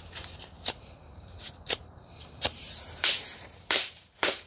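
A pink strike-on-box match firecracker being scratched against the striker on its box: about six short, sharp scratching strikes until the tip catches and burns.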